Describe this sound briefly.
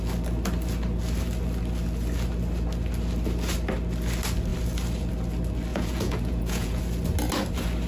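Scissors snipping and cutting through plastic stretch wrap and bubble wrap on a cardboard box, with plastic crinkling and irregular sharp clicks and snaps.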